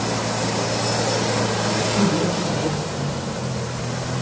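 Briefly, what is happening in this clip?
Off-road Jeep engine pulling hard under load as it churns through deep mud, its pitch stepping up and down with the throttle, while the tyres throw mud with a rising hiss. It gets louder as the Jeep comes closer.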